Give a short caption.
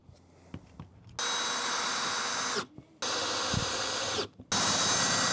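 Cordless drill driving screws through a metal piano hinge into plywood.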